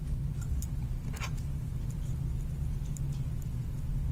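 A few small, separate clicks as ceramic capacitor leads are pushed into a printed circuit board and fingers handle the board, over a steady low hum.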